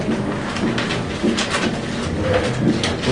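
Several dry-erase markers writing on a whiteboard: quick short strokes, several a second, with low voices underneath.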